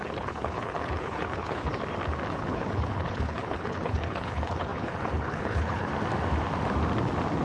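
A pot of vegetable broth at a rolling boil over a charcoal fire, bubbling and popping steadily, over an uneven low rumble.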